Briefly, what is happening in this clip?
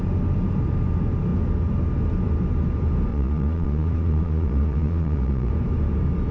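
Steady cabin noise of a Bombardier CRJ-200 in flight: the drone of its two rear-mounted General Electric CF34 turbofans and the airflow over the fuselage, a deep rumble with a thin whine held at one pitch.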